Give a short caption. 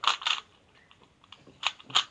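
A Rubik's cube being turned quickly by hand, its plastic layers clicking and clacking in irregular quick runs.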